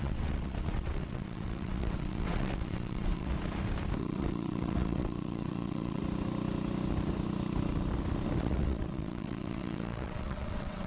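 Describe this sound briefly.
Predator 212 single-cylinder four-stroke engine on a mini chopper motorcycle running steadily at high road speed, with heavy wind rush on the microphone.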